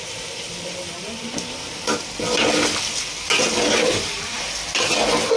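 Metal spoon stirring and scraping rice in an aluminium pot, a few scraping strokes starting about two seconds in, over a faint steady sizzle of frying.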